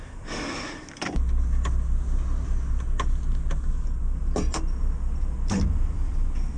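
A steady low hum that switches on suddenly about one and a half seconds in, with a few sharp clicks and knocks over it.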